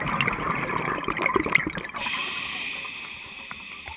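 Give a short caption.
A scuba diver breathing through a regulator underwater.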